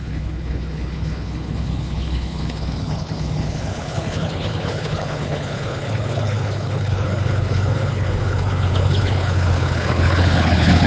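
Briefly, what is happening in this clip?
Four-wheel-drive vehicle driving.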